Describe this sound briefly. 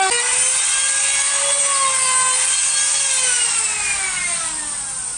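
Electric woodworking power tool cutting wood, its motor pitch wavering under load.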